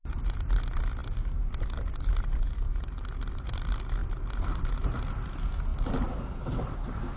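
Cabin noise of a car driving on a wet road, picked up by a dashcam microphone: a steady low rumble with hiss. It cuts in abruptly just after the start.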